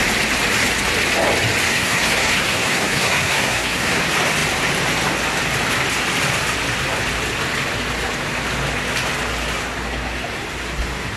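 Water splashing down a stone fountain, a steady rushing that slowly fades over the last few seconds.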